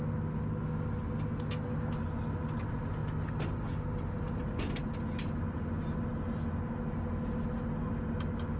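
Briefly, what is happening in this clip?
Fishing boat's engine running with a steady, even drone, and a few short sharp clicks and knocks now and then.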